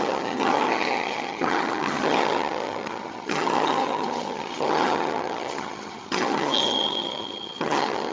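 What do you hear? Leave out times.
Tennis balls struck by rackets and bouncing on a hard indoor court during a baseline groundstroke rally.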